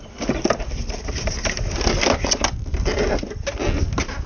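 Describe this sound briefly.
Irregular clicks, scrapes and rustles of gloved hands working a rubber grommet loose and pulling the old aerial cable through the car's scuttle panel.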